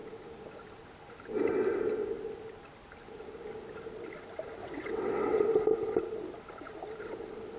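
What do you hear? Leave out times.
A snorkeler breathing through a snorkel, picked up underwater.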